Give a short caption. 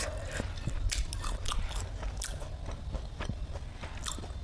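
Close-miked wet mouth sounds of curry-covered fingers being licked and sucked clean, with many sharp smacks and clicks.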